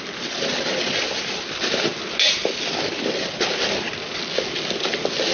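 Wood fire crackling in a portable fire pit, with small irregular ticks and one loud, sharp snap a little under two and a half seconds in.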